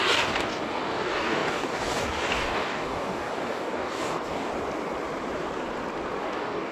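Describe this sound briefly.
Shallow creek water running steadily over rocks.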